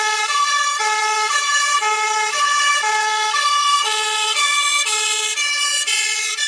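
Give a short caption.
Dutch fire service two-tone siren.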